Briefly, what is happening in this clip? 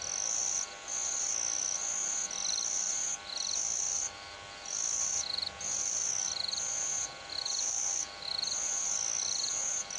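Night insects, cricket-like, chirping.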